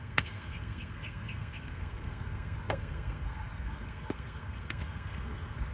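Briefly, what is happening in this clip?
Tennis ball struck by rackets and bouncing during a rally: about half a dozen sharp pops, unevenly spaced, over a steady low rumble.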